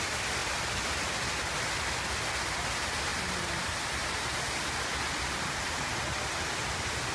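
Steady rush of water falling in sheets down the walls of a large sunken reflecting-pool waterfall and splashing into the basin below.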